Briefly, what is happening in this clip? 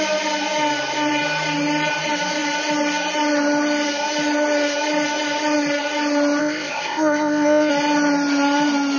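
Random orbital sander with a dust-extraction hose running with a steady whine as it sands down dried body filler on a car panel.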